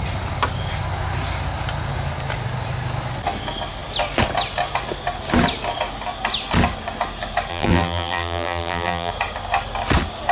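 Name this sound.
insects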